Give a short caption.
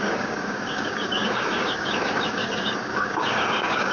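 Baby chicks peeping without pause, a dense stream of short high cheeps. A few sharp clicks stand out.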